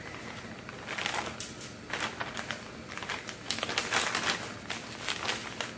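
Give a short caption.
Plastic zipper bag of crushed potato chips crinkling faintly as a hand works inside it, with soft rustles and a few light ticks as coated chicken pieces are handled and set on a metal sheet pan.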